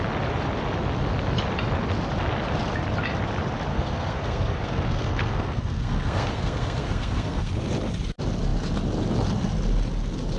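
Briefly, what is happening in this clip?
Inline skate wheels rolling over smooth stone paving, heard close to the wheels: a loud, steady rumble with scattered clicks and wind on the microphone.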